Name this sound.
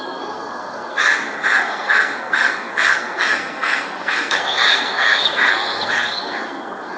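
crow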